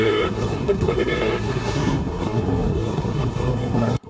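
A vehicle horn honking, one blast that stops about half a second in and a second short blast about a second in, followed by steady wind and road noise from a moving motorcycle.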